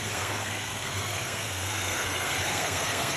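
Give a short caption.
Electric 1/8-scale RC truggies racing on a dirt track: a continuous mix of motor whine and tyres on dirt that swells and fades as the trucks pass, over a low steady hum.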